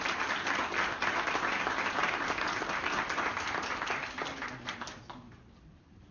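Audience applauding, a dense crackle of many hands clapping that dies away into a few scattered claps about four and a half seconds in.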